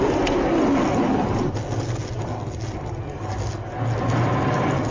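A car collision heard from inside the dashcam car: the impact lands right at the start, followed by loud, continuous crash noise with a steady low hum underneath, swelling again about four seconds in.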